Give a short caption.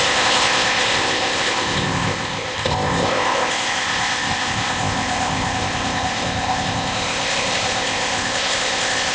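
Shantui crawler bulldozer's diesel engine running steadily while it pushes dirt.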